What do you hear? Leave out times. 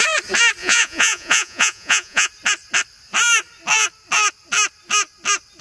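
Weekend Warrior duck call blown in quacks: fast strings of short quacks.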